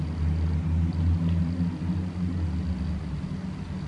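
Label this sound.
rumble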